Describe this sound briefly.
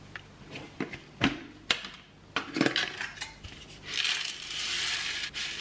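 Metal spoon clinking and scraping against a ceramic bowl as yogurt is spooned in and granola stirred, in scattered sharp clicks, some ringing briefly.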